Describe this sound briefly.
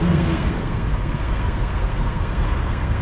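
Steady rumble of a car driving through city traffic: engine and road noise, heaviest in the low end.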